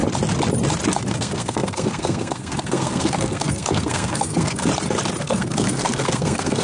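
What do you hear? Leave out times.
A harness horse's hooves clip-clopping steadily on a paved road as it pulls a cart.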